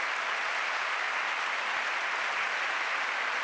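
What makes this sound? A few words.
applause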